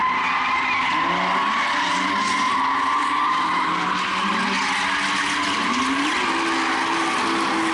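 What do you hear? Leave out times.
BMW E36 drift cars sliding sideways on tarmac, their tyres squealing in long, wavering high notes over engines revving up and down as the drivers hold the slides.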